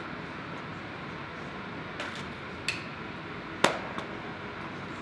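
A long pole knocking a discus loose from the throwing-cage netting: a couple of light taps, then one sharp knock about four seconds in as the discus comes down onto the floor, over a steady room hum.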